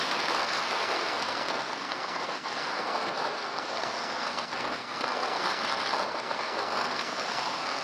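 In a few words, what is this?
wind noise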